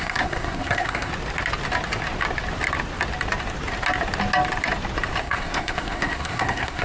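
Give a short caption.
Light rain falling on a clay tile roof, with many irregular drops and drips tapping sharply over a steady hiss of rain.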